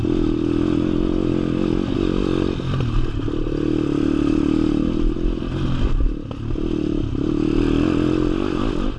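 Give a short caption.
WPB 160R pit bike's single-cylinder four-stroke engine revving hard and easing off again and again, pitch rising and falling, with brief drops in level as the throttle is shut, while the chassis clatters and rattles over the bumpy dirt track.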